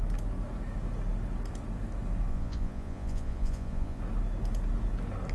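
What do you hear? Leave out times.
Computer mouse clicking.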